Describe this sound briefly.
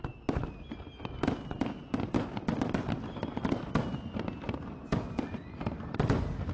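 Aerial firework shells bursting in a dense, rapid run of sharp bangs.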